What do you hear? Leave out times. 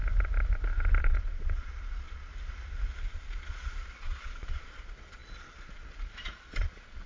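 Wind rumbling on an action camera's microphone while skiing over packed snow.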